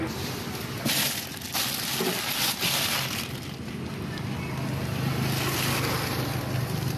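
Plastic bags rustling and ice blocks being knocked and shifted in a cooler box, over a steady low engine hum that grows stronger toward the end.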